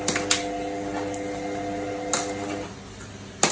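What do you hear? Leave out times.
Small sharp clicks and taps as button-cell batteries are pushed out of a blister card and snap onto a magnet.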